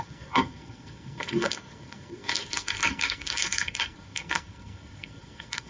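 One sharp knock about half a second in, then irregular crinkling and rustling of the plastic packaging of a pencil sharpener as it is picked up and handled, with a few light clicks near the end.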